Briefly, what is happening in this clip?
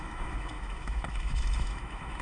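Mountain bike riding down a rough dirt singletrack: a steady low rumble of the ride with wind on the microphone, broken by several sharp clicks and knocks from the bike rattling over bumps.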